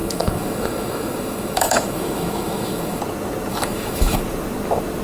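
A few scattered clicks at a computer, including a quick double click just before one and a half seconds in, over near-silent room tone.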